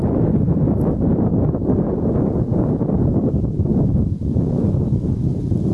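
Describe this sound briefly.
Wind buffeting the microphone: a loud, gusty low rumble that rises and falls.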